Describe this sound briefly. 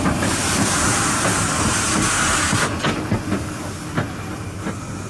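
Saddle-tank steam locomotive approaching and passing at low speed, growing steadily louder, with irregular clanks and clicks from its wheels and motion.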